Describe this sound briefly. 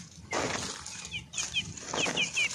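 Leafy branches rustling and crinkling as they are handled, in irregular bursts.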